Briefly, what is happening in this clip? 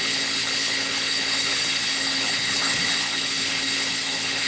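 Maxi Joker radio-controlled model helicopter in flight: a steady whine of motor and rotor made of several held tones.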